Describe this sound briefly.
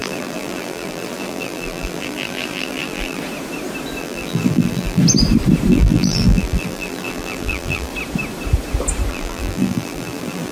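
Outdoor shoreline ambience: steady wind and water hiss. Through most of it runs a bird's long, rapid series of high, evenly repeated chips, with a few sharp high ticks.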